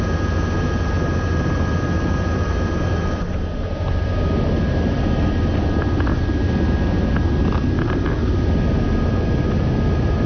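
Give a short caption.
Tour helicopter's engine and rotor running on the helipad, heard inside the cabin: a steady low drone with a thin, high whine held over it.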